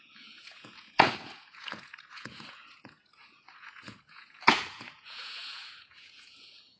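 Axe chopping into a log: two sharp, hard chops about three and a half seconds apart, the first under one and a half seconds in, with fainter knocks and clicks between.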